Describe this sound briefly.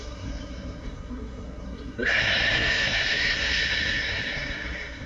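A person breathing slowly and deeply in a calming breathing exercise.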